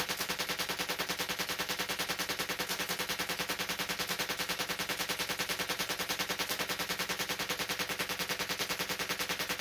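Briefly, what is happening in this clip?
Vacuum tube Tesla coil with a GU-81 tube in staccato mode, its spark discharges making a fast, even, rattling buzz.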